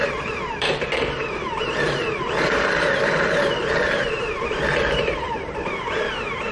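Electric hand mixer running steadily, its beaters whipping heavy cream and cream cheese in a bowl toward stiff peaks, with a brief knock about a second in.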